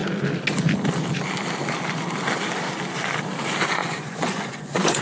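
2019 Giant Stance 2 mountain bike rolling: steady tyre noise over pavement and then dirt, with sharp clicks and rattles from the bike over bumps, a cluster of them near the end.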